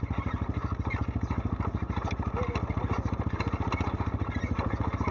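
ATV engine chugging steadily at low revs with an even, rapid pulse while the machine creeps down a rocky trail.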